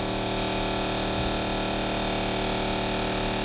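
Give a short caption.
Cordless oil transfer pump running steadily with an even hum, pushing engine oil through its hose and nozzle into the fill funnel.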